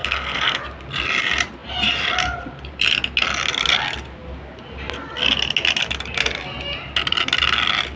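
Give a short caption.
A snap-off cutter blade scraping along a slate pencil in repeated short strokes, about ten of them, each with a gritty, slightly squeaky rasp, shaving chalky powder off the pencil.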